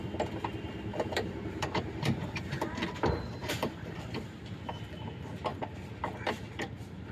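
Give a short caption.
Irregular metallic clicks and clinks of a socket and ratchet wrench being worked on the stator mounting bolts of an inverter washing-machine motor, over a steady low background rumble.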